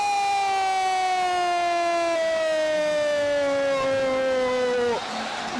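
A male commentator's long drawn-out goal call: one held shout of about five seconds, its pitch sliding slowly downward, that breaks off about five seconds in. It marks a goal just scored.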